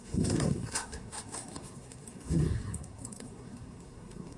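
Small plastic clicks and taps as the parts of an Iron Factory transforming robot figure are handled and its hands pegged on, with two dull thumps, about a half and two and a half seconds in.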